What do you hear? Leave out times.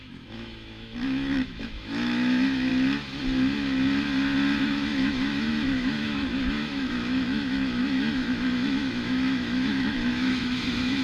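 Motocross bike engine heard from the rider's seat, under hard throttle.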